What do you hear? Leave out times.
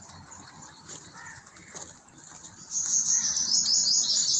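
A small bird twittering.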